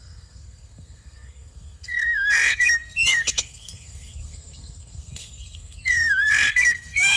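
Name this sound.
bird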